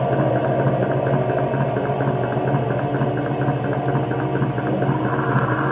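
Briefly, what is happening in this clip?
Raw, lo-fi black metal: heavily distorted guitars over fast, driving drums in a dense, steady wall of sound.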